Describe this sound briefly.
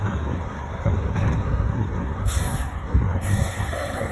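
Rear-loader garbage truck's diesel engine idling.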